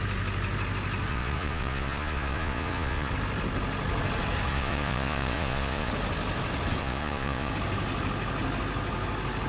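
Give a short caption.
Ford 7.3L Power Stroke turbo-diesel V8 idling steadily on its first run after a turbocharger rebuild.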